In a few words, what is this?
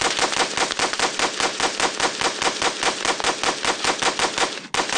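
rifle gunfire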